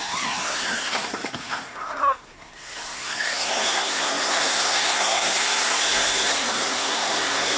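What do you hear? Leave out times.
Pocket bike's electric drive, a 60 V electric chainsaw motor, whining under throttle.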